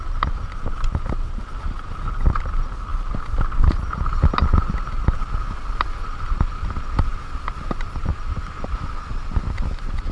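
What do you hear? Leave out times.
Mountain bike ridden over rough, rocky dirt singletrack: the tyres roll with a steady hum and low rumble while the bike rattles and knocks over bumps and stones, with a few harder jolts.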